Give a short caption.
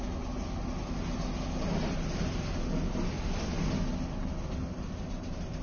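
Diesel engine of a VW 26.330 OTA city bus running under way, heard from inside the rear of the passenger cabin with a steady low hum and road noise.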